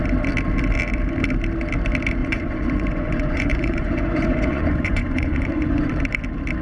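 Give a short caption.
Electric scooter riding on asphalt: a steady motor whine that drifts slightly in pitch with speed, over a continuous rumble of wind and road noise, with frequent small rattling clicks from bumps.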